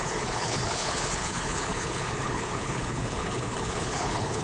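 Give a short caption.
Steady road and engine noise of a car driving along a highway, holding at an even level throughout.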